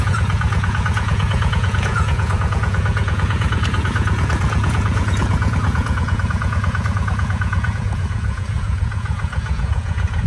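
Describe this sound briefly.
Kubota ZT155 single-cylinder diesel engine of a two-wheel walking tractor running under load as it pulls a plough through the soil, with a fast, even beat of firing strokes.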